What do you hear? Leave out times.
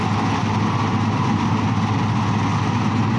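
Bangla Mark full-feed combine harvester running steadily as it cuts and threshes rice: a continuous engine and machinery noise with a low steady hum.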